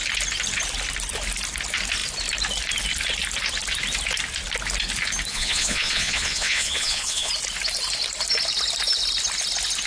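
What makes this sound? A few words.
fire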